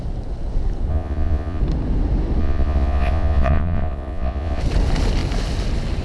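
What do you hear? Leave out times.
Wind rushing over the camera microphone during a tandem paraglider's low approach to landing, a steady low rumble.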